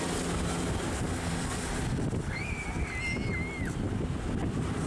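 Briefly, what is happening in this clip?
Avro Lancaster's four Rolls-Royce Merlin engines droning steadily as the bomber flies low overhead, with wind buffeting the microphone.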